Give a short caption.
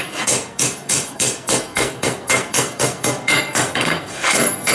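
Hand hammer forging a red-hot railroad-spike knife blade on an anvil.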